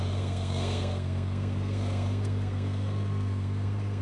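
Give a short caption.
Side-by-side off-road vehicle engine running steadily.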